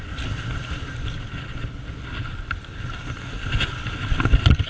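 Wind rumbling on the microphone of a hand-held phone camera being carried over rocky ground, with handling noise and two loud knocks near the end.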